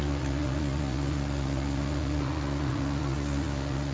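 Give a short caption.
A steady mechanical hum with a constant low tone under an even hiss.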